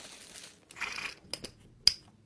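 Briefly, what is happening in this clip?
Glass storage jar with a bamboo lid and wire clasp being handled: a faint rustle.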